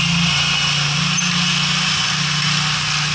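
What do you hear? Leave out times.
Small engine of a distant Z-Spray stand-on lawn fertilizer spreader-sprayer running steadily as it crosses the lawn: a constant low hum with a higher buzz over it that swells and fades a little.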